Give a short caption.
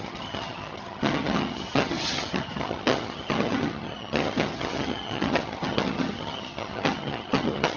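Fireworks: many aerial shells and firecrackers going off at once, irregular sharp bangs over a continuous crackle.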